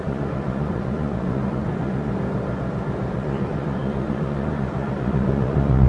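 Steady low drone of a passing container ship's engine carried over the water, growing louder about five and a half seconds in, with wind noise on the microphone.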